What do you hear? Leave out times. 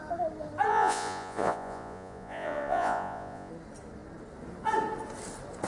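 Loud shouted military drill commands, three short drawn-out calls, answered by sharp knocks as the ranks of soldiers stamp and move on command.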